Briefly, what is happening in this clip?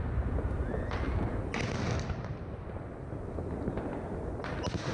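Aerial firework shells bursting in a display, a dozen or more sharp bangs at irregular intervals. Between them come stretches of hissing crackle, over a steady low rumble.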